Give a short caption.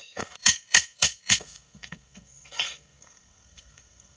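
Stainless steel camp grill being taken from its carry bag and set up: a short rustle.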